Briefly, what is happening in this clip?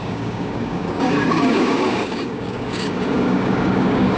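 EMD GP38-2 diesel-electric locomotive's 16-cylinder two-stroke diesel running as the locomotive rolls slowly with tank cars in tow, with a few sharp clicks.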